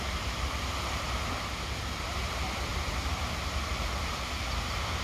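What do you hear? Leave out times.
Small garden waterfall splashing steadily over rocks into a shallow pool.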